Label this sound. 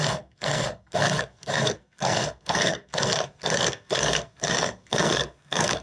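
hand blender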